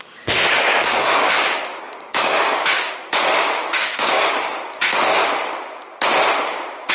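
Smith & Wesson 3913NL 9mm pistol firing a string of single shots about a second apart, starting about half a second in, each shot echoing as it dies away. Steel target plates ring when hit.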